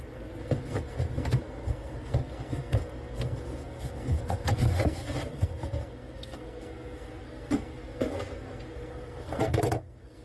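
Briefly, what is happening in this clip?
Scattered knocks and rubbing, in clusters, over a steady low hum.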